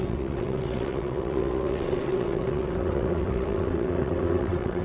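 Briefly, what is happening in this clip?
Car engine and road noise heard from inside the cabin while driving, a steady engine hum with low rumble.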